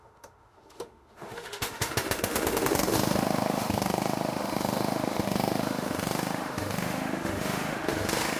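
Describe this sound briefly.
Small engine of a 1986 Troy-Bilt rear-tine tiller being pull-started, with a few short pulls on the recoil starter.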